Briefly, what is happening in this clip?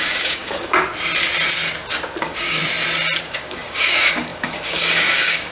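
Drawknife shaving the back of a wooden bucket stave, one pull after another, each cutting stroke peeling off a curled wood shaving.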